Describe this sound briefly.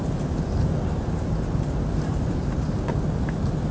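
Steady low background rumble.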